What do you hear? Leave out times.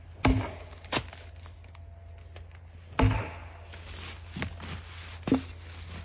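Single-bit axe chopping into a log.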